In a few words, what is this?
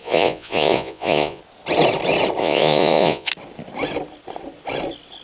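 RC crawler motor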